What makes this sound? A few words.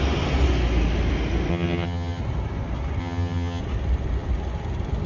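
traffic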